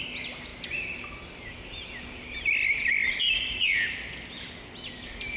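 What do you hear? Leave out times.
Small birds chirping and twittering.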